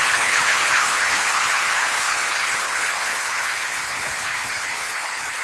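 Concert audience applauding, a steady dense clapping that slowly fades.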